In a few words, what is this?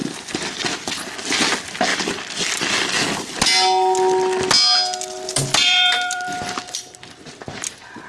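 gunfire on steel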